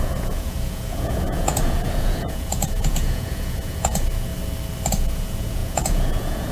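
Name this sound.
computer mouse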